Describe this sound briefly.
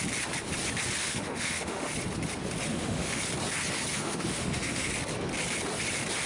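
Loud, steady wind noise buffeting an action camera's microphone while going fast down a snowy ski slope.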